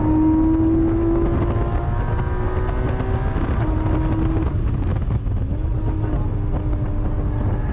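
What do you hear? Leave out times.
Porsche 718 Cayman GT4's 4.0-litre flat-six with a modified exhaust, heard from inside the cabin while driven hard on track. It climbs in pitch and drops back several times as it revs up and comes off the throttle.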